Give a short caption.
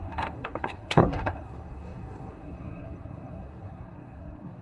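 A door being shut.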